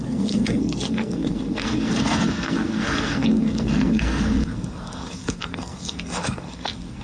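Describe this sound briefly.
Close-up crunching and chewing as a person bites into a crispy fried chicken tender dipped in ranch dressing.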